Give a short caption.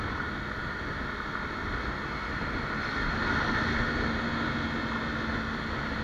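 Wind rushing over the camera microphone with road and engine noise from a Kawasaki Ninja 300 motorcycle riding at road speed.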